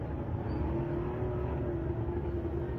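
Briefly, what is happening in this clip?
Loud, steady busy-street ambience: a constant low rumble of traffic and engines with indistinct voices mixed in.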